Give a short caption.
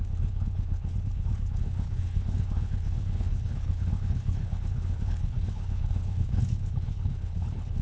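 Suzuki GSX-R1100 (GV73A) oil-cooled inline-four engine idling steadily.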